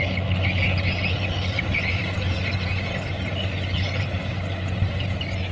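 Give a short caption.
Kubota rice combine harvester running steadily as it cuts: a constant low engine drone with a busier, irregular higher chatter over it.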